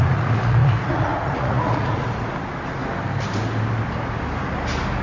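Steady low rumble of road traffic below an enclosed pedestrian bridge, heard through its glass walls.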